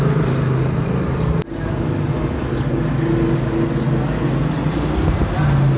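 Electric water pump motor running with a steady hum while the pump is not yet delivering water.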